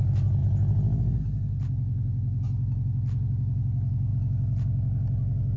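2020 Subaru WRX STI's turbocharged flat-four engine running with a deep, steady exhaust note. It eases off slightly about one and a half seconds in.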